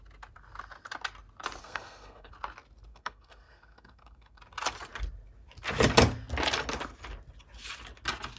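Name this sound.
scissors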